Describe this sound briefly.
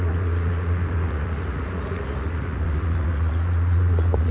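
Outdoor course ambience.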